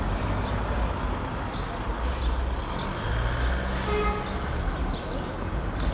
Berlin: Vermessungspunkt Friedelstraße / Maybachufer - Klangvermessung Kreuzkölln ::: 26.05.2011 ::: 19:03
Berlin, Germany, 26 May 2011